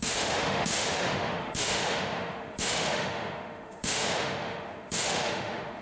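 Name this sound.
pistol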